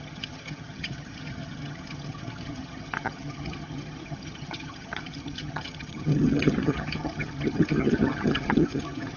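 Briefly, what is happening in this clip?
Scuba diver breathing through a regulator, heard underwater.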